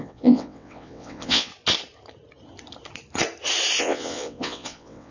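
Close-up mouth sounds of cooked snails being eaten by hand: a run of wet smacks and sucks, with one longer, loud slurp about three and a half seconds in as the meat is sucked from a shell.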